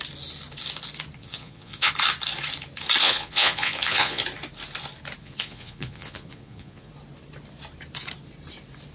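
A Pokémon Vivid Voltage booster pack's foil wrapper being torn open and crinkled, with several sharp rips about one and a half to three and a half seconds in, then only faint rustling.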